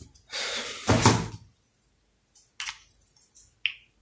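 Handling noises: a rustle with a dull thump about a second in, then two faint clicks near the end.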